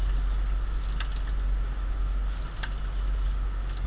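A big conventional saltwater fishing reel being cranked against a fish, its gears whirring with a few sharp clicks, over a steady low rumble from the boat.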